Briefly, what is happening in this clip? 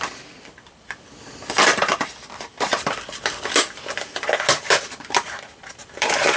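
Small printed cardboard box being cut open and handled: scraping, crinkling and rubbing of card in several short bursts.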